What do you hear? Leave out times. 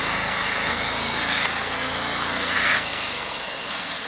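LEGO V-twin vacuum engine running at high revs, a steady machine sound from its spinning flywheel and working cylinders.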